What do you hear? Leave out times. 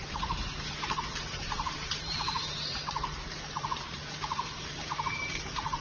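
Jungle ambience.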